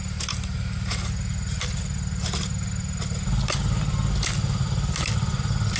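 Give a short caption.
Blade chopping bamboo.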